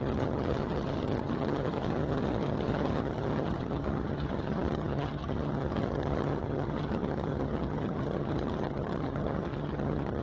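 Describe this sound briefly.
Steady rush of wind and road noise from a car driving at speed on a highway, with wind buffeting the microphone.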